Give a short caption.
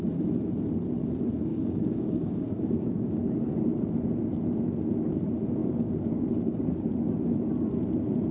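Boeing 737-400's CFM56-3 turbofan engines at takeoff thrust, heard from inside the cabin: a steady, loud low roar as the jet lifts off the runway and climbs out.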